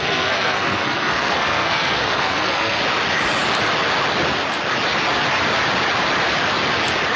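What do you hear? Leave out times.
Corded electric rotary hammer with a flat chisel bit chipping a channel into a brick-and-tuff masonry wall.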